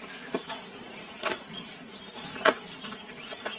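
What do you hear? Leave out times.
Close-up chewing and crunching of a crispy fried chicken leg, with sharp crackles of the crust throughout.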